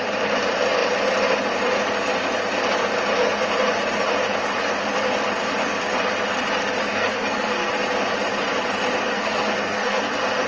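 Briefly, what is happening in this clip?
A 12 mm slot mill in a lathe's tailstock cutting through the bronze insert of a spinning cast-iron locomotive wheel, opening out the drilled crank-pin hole to correct the drill's wobble.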